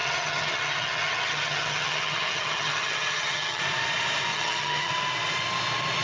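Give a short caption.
Airbus A330 twin-jet airliner on its takeoff roll, engines spooling up.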